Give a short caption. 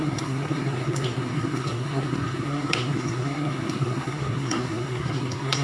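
Battered shrimp frying in hot oil in a pan: steady sizzling with scattered small crackles and pops, over a steady low hum.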